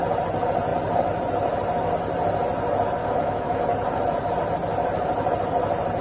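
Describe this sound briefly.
Front-loading washing machine on its spin cycle, running at a steady speed with a continuous whirring hum and a faint high whine.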